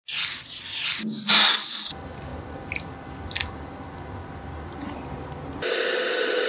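Soft, sticky scraping and dropping sounds as cream cheese is scraped off a knife blade into a bowl, then liquid cream pouring into a glass bowl. Near the end a Bosch electric hand mixer switches on and runs at a steady hum, whipping the cream and cheese.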